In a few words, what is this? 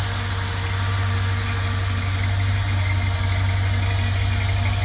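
car engine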